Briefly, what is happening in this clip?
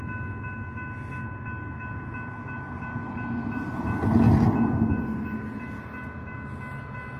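Grade-crossing warning bell ringing steadily as a Norfolk Southern freight approaches from a distance.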